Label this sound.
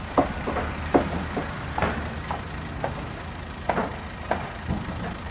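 knocking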